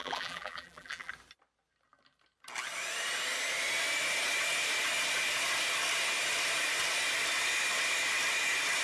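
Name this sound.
hand mixer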